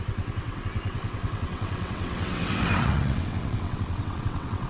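A vehicle engine idling close by with a steady, even low pulse. About two and a half seconds in, a brief rush of noise swells and fades over it.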